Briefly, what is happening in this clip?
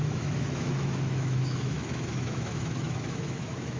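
City street traffic: motor vehicle engines idling and running close by, a steady low hum.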